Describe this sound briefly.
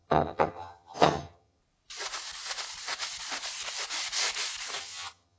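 A cloth rubbing a steel knife blade on a wooden table, wiping it clean with isopropanol.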